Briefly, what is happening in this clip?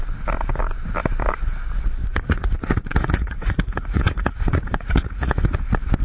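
Handling noise from a GoPro strapped to a running greyhound's harness: rapid knocks and rubbing with the dog's strides, over wind buffeting the microphone. The dog's feet splash through shallow water on wet sand.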